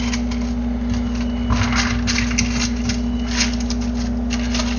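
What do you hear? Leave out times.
A spoon pressing and spreading soft mashed-potato dough in a parchment-lined pan: irregular light taps and scrapes, with the parchment paper crinkling. A steady low hum runs underneath.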